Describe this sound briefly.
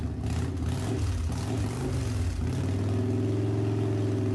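Carbureted 1994 Harley-Davidson Evolution V-twin running through its Samson exhaust, idling and being revved on the throttle.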